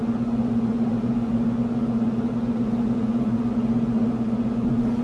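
Steady low electrical hum at an even level, with no change in pitch.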